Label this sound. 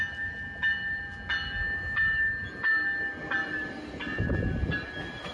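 train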